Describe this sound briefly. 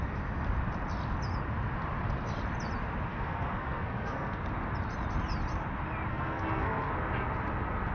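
Wind buffeting the microphone in a steady, uneven low rumble.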